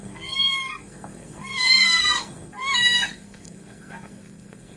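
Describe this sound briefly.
Very young bottle-fed kitten mewing.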